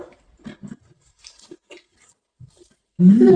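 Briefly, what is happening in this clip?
A person's voice making wordless vocal sounds in several bursts.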